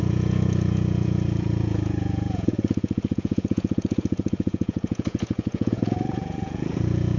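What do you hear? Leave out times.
Sinnis Blade trail bike's engine running steadily as it is ridden along a dirt lane.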